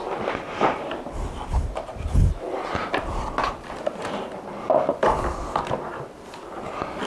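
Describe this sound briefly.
Plastic parts of a Shop-Vac being handled and fitted together: a cartridge filter pushed onto its cage and the motor head set onto the plastic drum.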